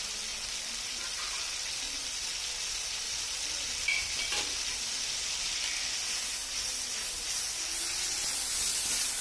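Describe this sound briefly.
Cooked beef pieces frying in hot coconut oil in a wok, a steady sizzle that grows louder over time. A few clinks of a metal ladle against the pan come through.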